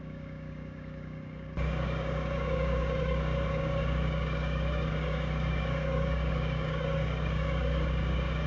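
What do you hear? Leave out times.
Small boat motor driving a mini houseboat at a steady cruising speed, a constant hum that does not change in pitch.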